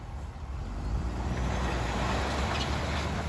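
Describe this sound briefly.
Diesel dump truck running as it tips a load of broken rock, with the stones sliding and knocking out of the raised bed.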